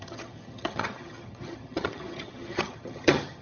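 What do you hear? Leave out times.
A stack of copy paper rustling and tapping as it is set into the plastic paper tray of an HP LaserJet Pro MFP 3101fdw laser printer. It comes as a scatter of irregular light clicks and knocks.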